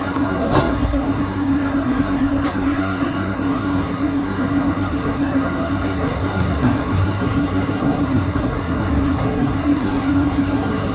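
Inside a 651 series electric train pulling out of a station at low speed: a steady hum over the car's even running noise. There are two light clicks in the first few seconds.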